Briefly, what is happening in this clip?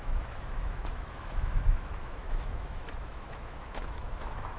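Footsteps of a person walking through a city, with an uneven low rumble and many scattered sharp clicks over a faint background murmur.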